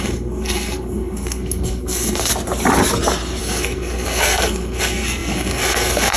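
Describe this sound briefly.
Light rustling and crinkling of leaves, flower petals and paper being handled and pressed into place by hand.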